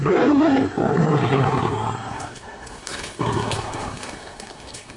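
Big cat roaring: three long roars, the first the loudest, each fading off.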